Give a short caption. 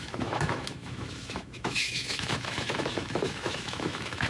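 Hands crushing and crumbling reformed gym-chalk blocks into loose powder: a steady crunching and crackling, with a few sharper snaps as pieces break.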